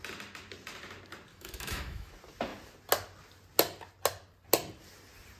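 A run of five sharp clicks, irregularly spaced over about two seconds, after a brief rustle.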